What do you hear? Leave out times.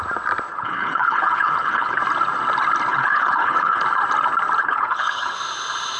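Scuba breathing recorded underwater.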